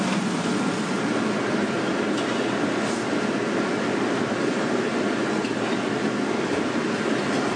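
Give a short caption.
Cleaver chopping a peeled gourd on a wooden cutting board.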